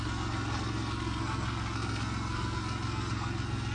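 Van engine idling steadily, running on the battery in its new home-made battery box.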